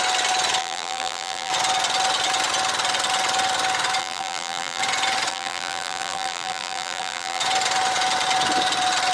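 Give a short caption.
Motor Sich walk-behind tractor's engine running steadily under load, pulling a shaker-type potato digger through the soil. It is a steady, even mechanical clatter with a constant high whine.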